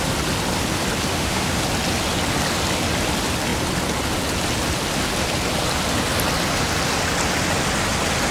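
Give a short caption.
Shallow river rapids rushing over a flat rock ledge: a steady, unbroken rush of water.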